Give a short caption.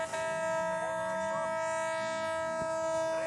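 A horn sounding one long, loud, steady note, unchanging in pitch.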